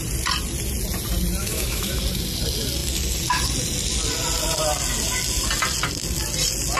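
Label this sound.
griddle sizzle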